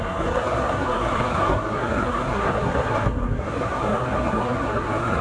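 Motorcycle riding at road speed, heard through a helmet-mounted SJCAM SJ6 Legend action camera's built-in microphone: steady wind rush over the mic with the engine running underneath.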